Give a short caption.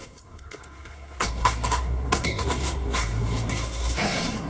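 Metal tongs clinking and scraping against a crucible as it is gripped and lifted out of a charcoal furnace full of molten aluminium, over a steady low hum.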